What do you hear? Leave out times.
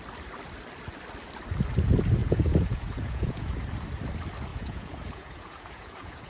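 Small rocky creek running and trickling steadily, fed by fresh rain runoff.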